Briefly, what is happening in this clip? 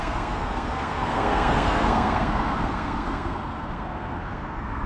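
Road traffic.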